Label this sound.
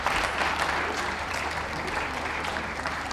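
crowd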